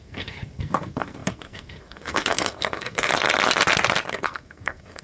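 Hollow plastic surprise-egg capsules clattering against one another as a hand rummages through a pile of them and picks one out. A few light clicks at first, then a dense rattle from about two seconds in that dies away near the end.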